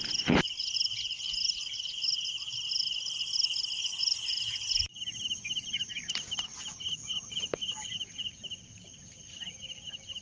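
Crickets chirping in a steady, high-pitched, rapidly pulsing chorus, with a few sharp clicks. The chorus shifts abruptly about four and a half seconds in.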